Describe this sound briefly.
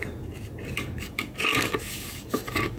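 Plastic car fog lamp units handled and turned over in the hand.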